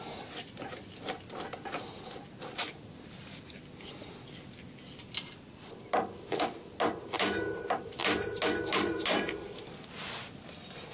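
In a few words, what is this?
hand tools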